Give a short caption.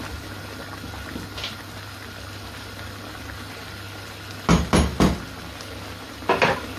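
Chicken-stock sauce with lemon and herbs bubbling steadily in a pan on the stove. A few sharp knocks of a utensil on the pan break in.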